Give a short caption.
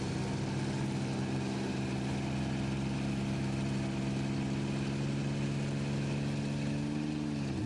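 Several vehicle engines, a school bus and rear-wheel-drive pickups and cars, held at steady high revs while pushing against each other, with wheels spinning in the dirt.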